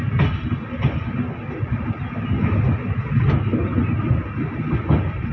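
Indian Railways passenger coach running along the track, heard from its open doorway: a steady rumble and rush of air with a handful of sharp clacks at uneven spacing as the wheels cross rail joints.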